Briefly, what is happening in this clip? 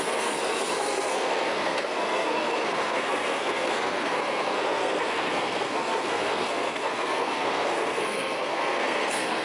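Freight train of open-top hopper cars rolling past.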